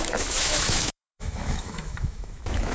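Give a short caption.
Wind rushing over an action camera's microphone while a mountain bike rolls over a dirt trail, with scattered knocks and rattles from bumps.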